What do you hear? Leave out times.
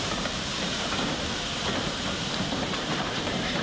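Steam locomotives hissing steam.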